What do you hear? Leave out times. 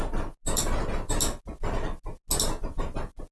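Computer mouse clicking.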